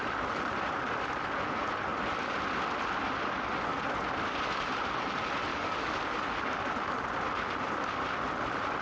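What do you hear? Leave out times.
A DN iceboat sailing fast: a steady, loud rushing hiss of its steel runners sliding over the ice.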